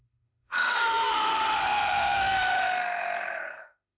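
A person screaming one long, drawn-out "ahhh" that starts about a second in, lasts about three seconds and falls slowly in pitch before cutting off.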